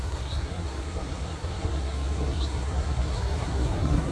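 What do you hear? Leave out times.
Birds calling.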